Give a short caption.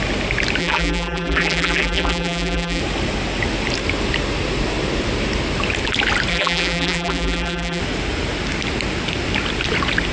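A hand splashing and sloshing in shallow stream water, a scattered series of short splashes, over a steady background hiss.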